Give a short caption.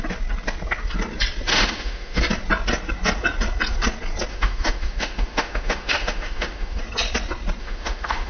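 Close-miked eating sounds: biting and chewing a coated ice cream bar.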